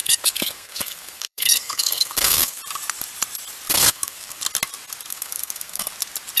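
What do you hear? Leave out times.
Cordless ratchet running in short bursts as it loosens the radiator-support bolts.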